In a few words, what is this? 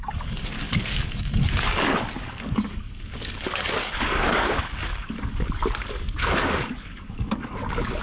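water splashing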